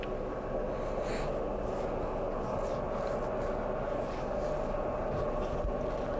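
Steady electric hum with a few fixed tones from a classroom's motorized projection screen lowering and the ceiling projector powering up. Light rustling of a clip-on microphone against a shirt and a short low thump come near the end.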